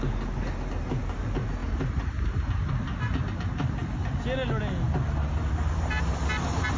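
Motor vehicles in a slow convoy running with a steady low rumble, with car horns tooting. People laugh near the end.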